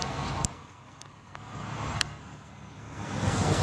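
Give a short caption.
Road traffic.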